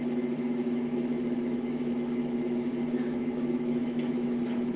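A steady, loud hum held on one low pitch with fainter overtones, unchanging throughout.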